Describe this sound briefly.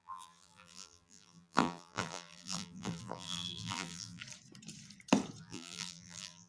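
A steel spoon stirring raw chicken pieces through a thick, wet curd and cornflour marinade in a plastic bowl, making a continuous wet squelching. Sharp knocks sound where the spoon strikes the bowl.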